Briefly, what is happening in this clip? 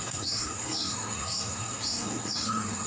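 A small animal chirping steadily in the background.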